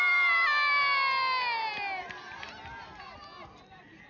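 Crowd of spectators yelling and cheering together in one long shout that slowly falls in pitch and fades over about two seconds, followed by scattered voices.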